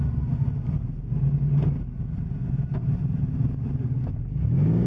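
4x4 SUV engine running from inside the cab as it crawls through trail mud, with a couple of sharp knocks from bumps about two and three seconds in. The engine revs up, rising in pitch, near the end.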